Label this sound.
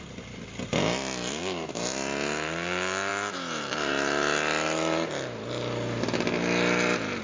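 motorcycle engine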